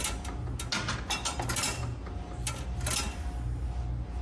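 Small cutter being turned around a copper refrigerant line with light pressure to score and ring it: an irregular run of sharp metallic clicks and ticks, the loudest near the start and about a second in.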